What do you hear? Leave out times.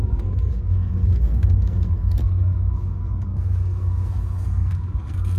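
Low, steady rumble of a moving Amtrak Superliner sleeping car heard from inside a roomette, with scattered clicks and rattles.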